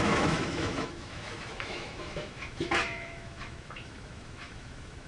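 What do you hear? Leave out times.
A large metal roasting pot being handled in a hot oven.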